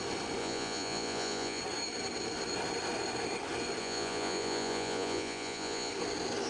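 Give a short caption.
Hago siphon-nozzle oil burner firing.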